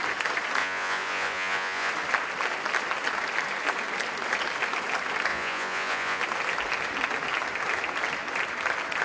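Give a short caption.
Concert audience applauding: many hands clapping in a dense, steady wash that holds at the same level throughout.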